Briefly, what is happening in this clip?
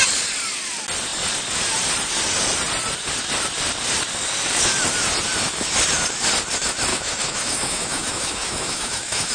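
A large wood lathe turning a wood blank, with a hissing scrape against the spinning wood that rises and falls in quick, regular surges.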